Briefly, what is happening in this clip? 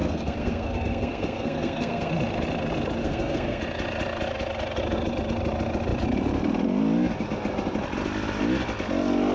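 Dirt bike engine running under throttle, revving up and falling back over and over.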